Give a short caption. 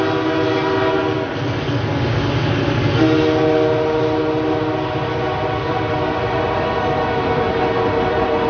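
Multi-chime air horn of a diesel freight locomotive sounding two long blasts, a chord of several notes.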